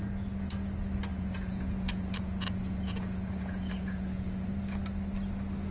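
Scattered sharp clicks and light knocks of the plastic air cleaner housing on a Honda GC160 engine being wiggled loose by hand, the sharpest about half a second in, over a steady low hum.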